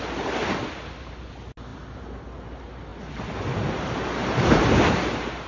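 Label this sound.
ocean waves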